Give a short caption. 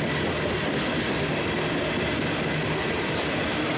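Loaded coal hopper cars of a freight train rolling past close by: a steady, loud rumble and rattle of steel wheels on the rails, with thin high squealing tones from the wheels running under it.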